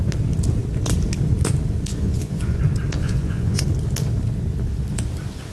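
Wood campfire burning, crackling with a dozen or so sharp pops and snaps of burning sticks over a low, steady rumble of flame.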